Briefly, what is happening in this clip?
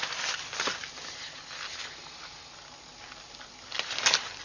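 Thin fabric of a foldable backpack rustling and crinkling in irregular bursts as it is handled and its straps are moved, with a few sharp clicks.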